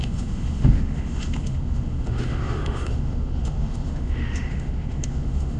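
Footsteps crunching over gravel and grass, with a single thump about half a second in, over a low steady rumble.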